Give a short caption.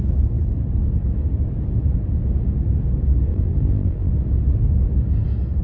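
Steady low rumble of a car's tyres and engine on wet pavement, heard from inside the cabin while driving at highway speed.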